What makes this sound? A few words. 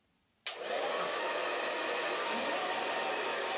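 hair dryer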